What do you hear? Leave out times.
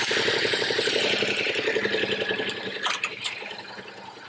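A few clicks.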